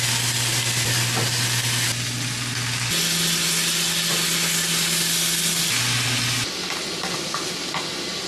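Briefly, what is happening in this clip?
Slices of lean beef frying in a pan, sizzling in stretches, with a click of tongs against the pan and some scraping as the meat is moved.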